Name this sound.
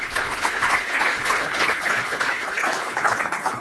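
applause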